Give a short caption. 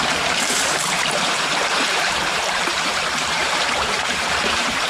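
Water flowing steadily through a beaver dam, with a few short, sharp clicks now and then.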